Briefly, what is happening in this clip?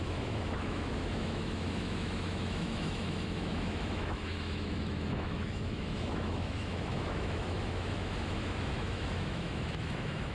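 Go-kart engine running hard in a race, heard from on board, its note shifting in pitch with the throttle, over a steady rush of wind and road noise.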